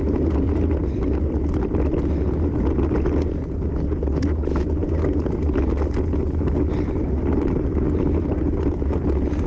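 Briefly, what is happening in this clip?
Steady low rumble of wind buffeting the microphone of a camera on a bicycle, mixed with the bike's tyres rolling over grass and a dirt trail at speed.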